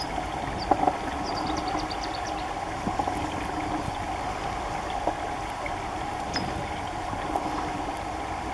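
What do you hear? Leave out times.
Steady sound of running water.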